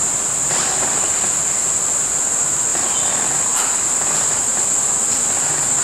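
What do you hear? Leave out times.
A steady high-pitched buzz that holds one even pitch throughout, with a few faint light ticks from handling a metal height gauge on the oil pump housing.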